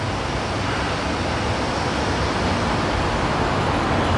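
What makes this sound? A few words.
background noise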